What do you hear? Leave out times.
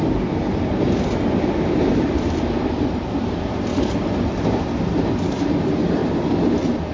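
Running noise of a 221 series electric train at speed, heard from on board.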